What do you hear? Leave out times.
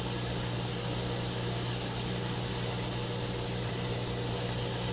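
Steady low engine hum with road traffic, trucks and cars driving past, under an even hiss.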